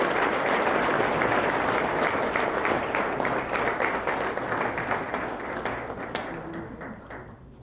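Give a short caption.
Audience applauding.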